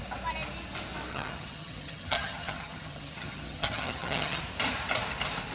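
Scattered sharp knocks and clanks from scrapping work on wrecked electric train car bodies: one about two seconds in, then several a second near the end, over a steady low rumble.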